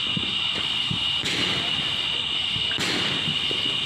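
Aerial fireworks going off: two sharp bangs about a second and a half apart, with fainter pops and crackles between them, over a steady high-pitched drone.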